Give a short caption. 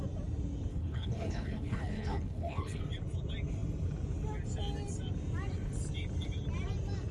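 Steady low rumble of a moving car, heard from inside the cabin, with people talking over it.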